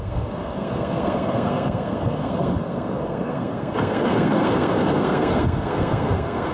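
Small ocean waves breaking and washing up on a sandy beach, with wind buffeting the microphone in low rumbles. The wash swells louder about three and a half seconds in as a wave runs up the sand.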